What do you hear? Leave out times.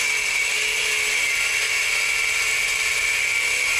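Handheld grinder with a cut-off disc cutting a notch into a KTM 50 mini dirt bike's metal frame: a loud, steady high whine with a grinding hiss.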